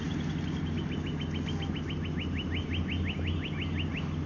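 A songbird singing a fast trill of short repeated notes, about six a second, lasting about four seconds, over a steady low hum.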